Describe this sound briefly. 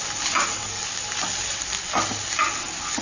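Slotted steel spatula stirring and turning boiled rice through coriander paste in a hot kadai, over a faint steady sizzle.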